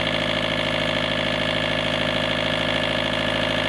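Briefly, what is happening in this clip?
Kubota V2203 four-cylinder diesel engine running steadily on a test stand, with the cooling fan turning.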